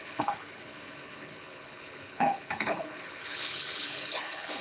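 Sliced button mushrooms dropping into a steel kadai of frying masala, then a metal spatula knocking and scraping against the pan as they are stirred, over a low sizzle. The loudest sound is a sharp metal clank about two and a half seconds in, followed by a few lighter knocks.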